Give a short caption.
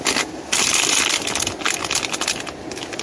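Plastic biscuit packet crinkling as it is handled.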